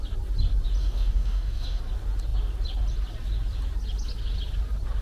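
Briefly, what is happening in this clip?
A pigeon cooing.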